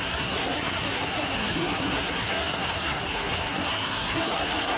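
Fountain jets splashing steadily into a pool: a continuous, even rush of falling water.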